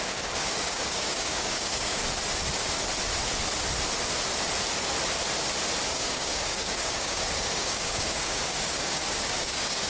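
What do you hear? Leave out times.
Heavy storm rain pouring down as a steady, even hiss.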